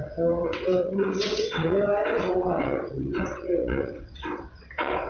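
Soft, wet squishing of cooked rice and fried jute leaves being mixed by hand on a plate. An indistinct voice without clear words runs through the first half.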